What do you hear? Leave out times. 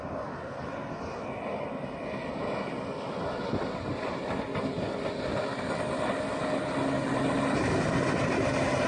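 Mercury 150 hp six-cylinder two-stroke outboard on a rigid inflatable boat running at speed as the boat passes, growing louder as it comes closer.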